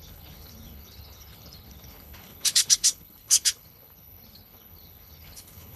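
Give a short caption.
Budgerigars chirping and chattering in short, scattered bursts, some of them fast buzzy trills, with quieter gaps between.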